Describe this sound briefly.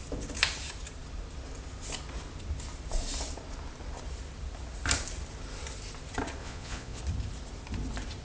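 Paper strips for papier-mâché rustling, with scattered small clicks and taps as the strips are dipped in glue-water and pressed onto a small cardboard box, over a low steady hum.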